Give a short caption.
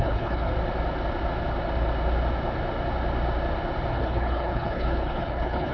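Cummins ISX15 inline-six diesel engine running at a steady speed, a dense, even engine noise with a low rumble underneath.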